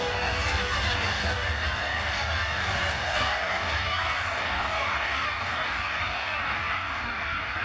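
Airbus A330-200's two Rolls-Royce Trent 700 turbofans in reverse thrust as the airliner decelerates on the runway after touchdown: a loud, steady jet roar that eases slightly near the end.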